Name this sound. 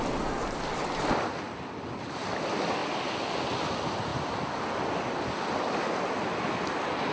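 ocean waves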